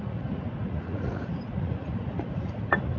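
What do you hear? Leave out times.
Close-up chewing of food: soft wet mouth sounds with scattered sharp clicks and smacks, a few standing out, over a steady low background noise.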